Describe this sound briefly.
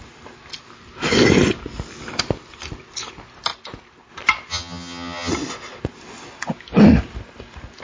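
Mouth sounds of eating soybean paste stew.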